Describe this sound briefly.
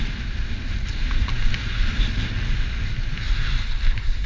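Skis hissing and scraping over snow during a fast downhill run, the hiss swelling and fading with each turn, with wind buffeting the microphone.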